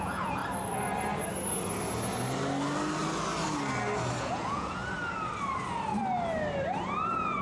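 Emergency vehicle siren wailing, its pitch rising quickly and then falling slowly in cycles of about two seconds, over street noise.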